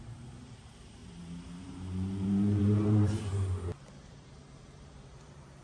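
A motor vehicle's engine going by, building up and rising slowly in pitch as it accelerates. It is loudest around three seconds in and cuts off abruptly about four seconds in.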